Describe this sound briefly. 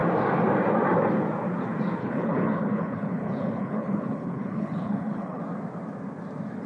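Jet noise of Aermacchi MB-339 jet trainers' turbojets flying past overhead.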